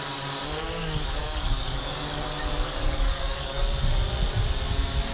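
Syma X8 Pro quadcopter's motors and propellers buzzing with a steady high whine as it climbs and hovers, lifting a balloon tied beneath it.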